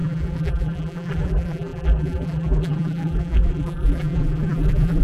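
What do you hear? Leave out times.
A motor vehicle's engine running steadily, a low hum, with a few sharp clicks.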